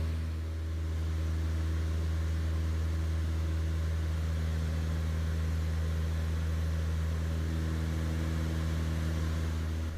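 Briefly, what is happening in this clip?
Piston engines and propellers of a twin-engine light aircraft droning steadily in cruise, heard from inside the cabin.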